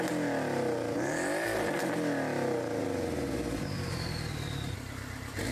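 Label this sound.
car exhaust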